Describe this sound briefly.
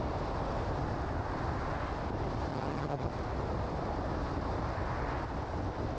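Car driving at a steady pace: continuous tyre and wind noise with no distinct events.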